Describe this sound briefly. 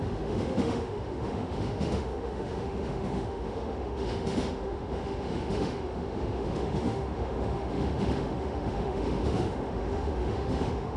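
Inside a Hankyu Kobe Line electric train car running at speed.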